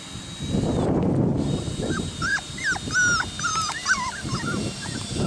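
Puppies whimpering in a run of short, high squeaks while an adult dog wrestles and lies on top of them, with a loud rustling noise before and after the squeaks.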